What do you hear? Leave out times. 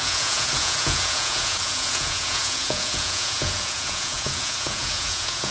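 Onions, tomatoes and spices sizzling steadily in a speckled nonstick frying pan while a wooden spatula stirs them, knocking against the pan several times.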